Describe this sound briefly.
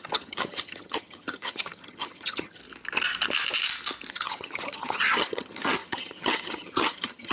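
Two people chewing crisp lettuce salad close to the microphone: a dense, irregular run of crunching bites and wet mouth sounds.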